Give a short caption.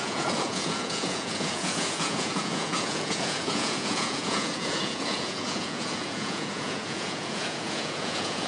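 Freight train of empty open steel wagons running past behind a Class 66 diesel locomotive, its wheels rumbling and clicking over the rail joints.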